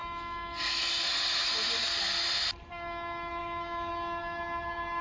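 Train horn sounding one long, steady note. Twice it is swamped by loud bursts of hiss about two seconds long; the second burst starts near the end.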